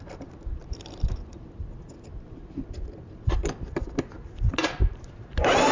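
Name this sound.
mag drill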